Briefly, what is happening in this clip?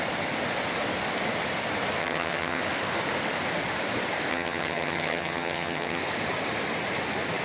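Small rocky mountain stream running over stones: a steady, even rush of water.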